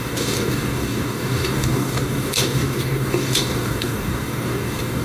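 Light clicks and taps of small hard parts being handled on a workbench: three distinct sharp clicks, two about a second apart near the middle and one near the end, over a faint steady low hum.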